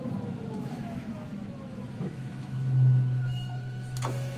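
Electric tram's traction motor whine falling steadily in pitch as the car slows, then a steady low hum from about three seconds in, ending with two sharp clicks near the end.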